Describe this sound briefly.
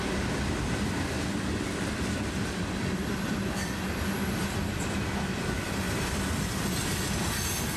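Freight cars of a passing train rolling over a grade crossing: a steady, loud rumble and clatter of wheels on rail.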